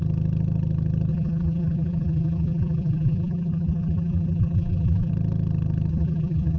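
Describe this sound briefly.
Straight-piped Hyundai Genesis Coupe's exhaust while driving.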